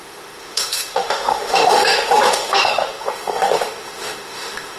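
Loose steel nuts and washers clinking and rattling against each other: a quick run of sharp metallic clinks starting about a second in and lasting about three seconds.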